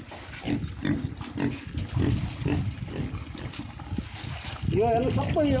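Young pigs grunting in short, irregular grunts, two or three a second.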